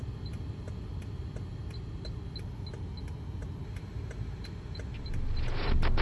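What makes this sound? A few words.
car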